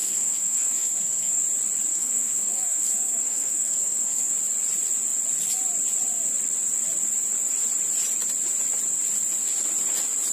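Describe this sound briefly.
Steady high-pitched insect chorus, unbroken, with a few faint short calls rising and falling here and there.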